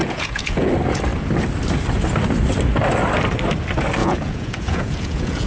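Loaded canoe hull grinding and scraping over river-bank gravel as it is dragged to the water in several pulls, with stones clicking under it, over the steady rush of a fast river and wind.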